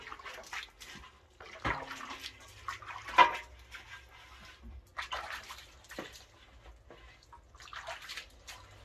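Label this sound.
mixing basin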